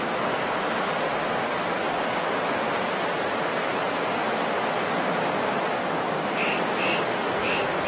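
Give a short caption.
Eurasian pygmy owl fledglings calling: thin, very high-pitched short notes, first in scattered runs.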